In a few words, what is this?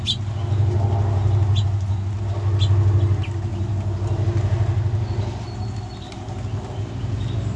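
engine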